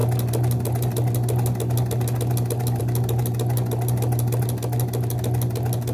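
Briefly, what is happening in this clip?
Kenmore 158.1603 sewing machine running steadily, its needle stitching rapidly over a steady motor hum, while a monogram attachment moves the fabric to sew a letter.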